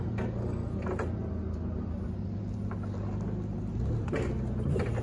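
Forklift engine running steadily, a low even hum, with two short knocks near the end.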